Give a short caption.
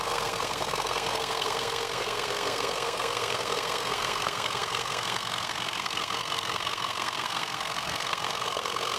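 1996 Ford F-350's 7.3 L Power Stroke turbo diesel V8 idling steadily.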